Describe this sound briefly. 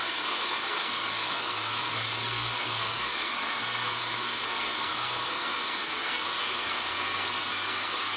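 A steady, unchanging rushing noise.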